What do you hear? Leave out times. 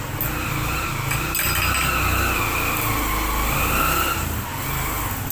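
Metal spoon and fork clinking and scraping against a ceramic plate during a meal.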